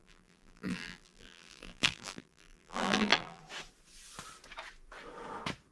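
Steel tools handled on the crankshaft hub of a BMW N55 engine block: a long breaker bar, its socket and a holding bar are fitted and shifted on the hub bolt. Several separate knocks with short scraping bursts between them, the loudest about one and a half and three seconds in.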